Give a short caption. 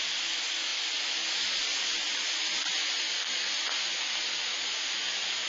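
Rebuildable dripping atomizer firing during a long direct-lung draw: a steady hiss of air and coils sizzling on the silica wicks, with a few faint crackles.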